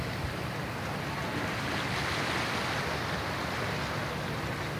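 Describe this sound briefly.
Steady seaside ambience: a low, even rumble with a soft hiss over calm sea, with no distinct events.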